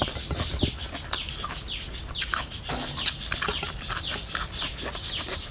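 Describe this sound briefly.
Small birds chirping over and over in quick short calls, with scattered sharp clicks and taps.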